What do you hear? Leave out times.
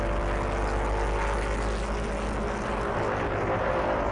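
Sport motorcycle engine running at a steady road speed, its pitch drifting slowly up and down, over a strong low rumble and a rushing noise of wind and road.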